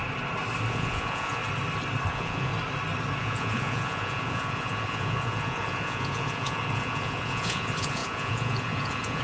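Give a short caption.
Kitchen tap running steadily, splashing over a stainless steel sprouter of popcorn shoots into a stainless steel sink as the shoots are watered.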